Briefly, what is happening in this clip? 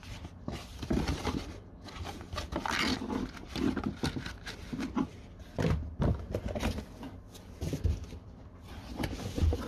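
Hands handling a graphics card's cardboard retail box and packaging during an unboxing.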